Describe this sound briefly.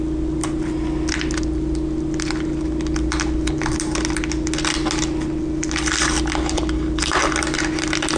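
Waxed paper wrapper of a 1990 Donruss baseball card wax pack being torn open and crinkled by hand. Irregular crackles and small rips.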